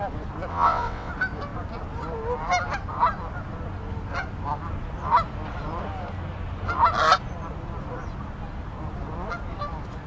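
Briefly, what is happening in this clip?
A flock of Canada geese honking.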